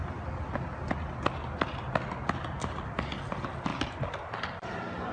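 Skateboard on pavement: a steady low rumble from the wheels with sharp clicks about three a second.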